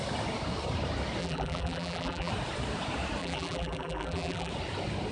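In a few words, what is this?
waterfall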